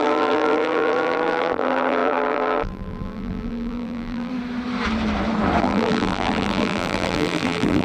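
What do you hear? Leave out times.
Rally cars driven flat out on a stage: engines rev up and drop back through repeated gear changes.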